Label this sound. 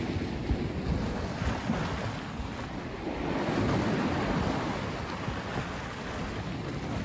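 ocean waves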